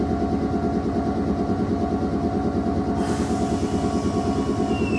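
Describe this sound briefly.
Red Meitetsu two-car electric train standing at the platform, its onboard equipment running with a steady hum and whine.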